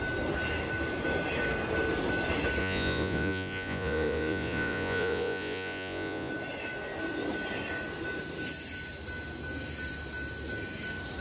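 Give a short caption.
Double-stack intermodal freight train's container well cars rolling past: a steady rumble of steel wheels on the rails, with scattered high-pitched wheel squeals.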